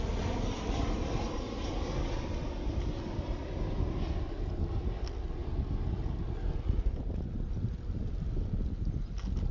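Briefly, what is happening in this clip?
Wind rushing over the microphone of a road bicycle ridden at about 12 mph.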